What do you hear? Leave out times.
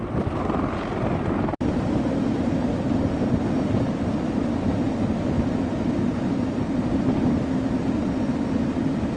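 CH-53 heavy-lift helicopter running steadily as it hovers and flies with a Humvee slung underneath, its rotor and turbine noise continuous.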